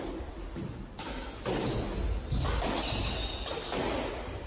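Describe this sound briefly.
A squash ball being struck by racquets and hitting the court walls during a doubles rally.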